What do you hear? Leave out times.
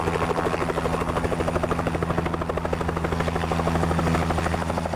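Bell 505 Jet Ranger X helicopter hovering low: the steady beat of its two-bladed main rotor over the high whine of its single turboshaft engine.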